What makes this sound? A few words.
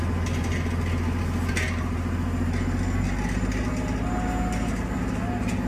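bus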